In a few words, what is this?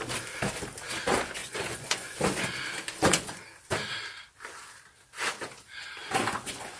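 footsteps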